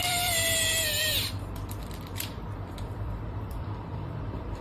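Pen-style electric precision screwdriver running for about a second and a half, a steady whine that dips slightly in pitch just before it stops, as it drives a tiny M2x6mm screw into a servo bracket. A faint click about halfway through and a sharper click near the end.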